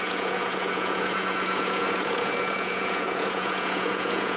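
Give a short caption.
Electric hand mixer running steadily, its beaters whipping a thick ice cream batter in a plastic basin until the batter has risen.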